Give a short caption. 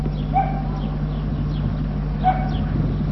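A few short animal calls.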